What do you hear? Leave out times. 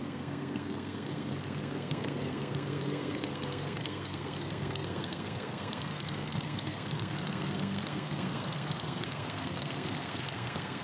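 N gauge model freight train running along the track: a dense, fast crackle of small metal wheels clicking over the rails, over the low hum of the model locomotive's motor.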